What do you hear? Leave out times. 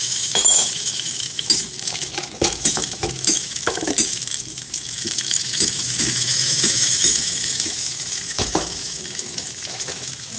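Hot oil sizzling in a miniature stainless-steel pot as a spoonful of paste goes in, with the perforated skimmer clinking against the pot as the food is stirred. The sizzle dies down.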